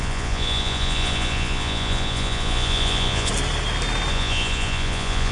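Steady low rumble of motor traffic, with a thin high whine sounding through the middle of it for a few seconds.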